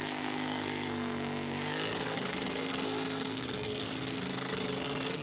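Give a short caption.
Car engine held at high revs through a burnout, the rear tyres spinning and squealing in the smoke.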